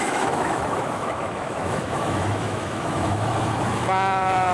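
Engine of an air-brake truck starting up and running steadily. A short held tone, like a voice, about four seconds in.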